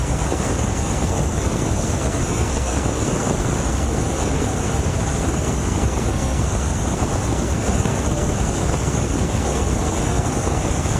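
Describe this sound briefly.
Boeing Stearman biplane's radial engine and propeller running steadily in flight, heard from the open cockpit under a heavy rush of wind on the microphone.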